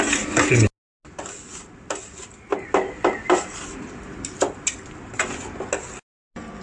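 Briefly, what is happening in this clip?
Metal spatulas chopping and scraping on the chilled steel plate of a rolled ice cream machine, working the cream as it freezes.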